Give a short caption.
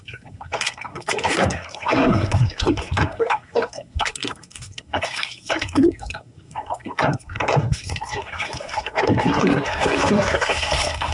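Sea water sloshing and lapping against the hull of a small boat in irregular bursts.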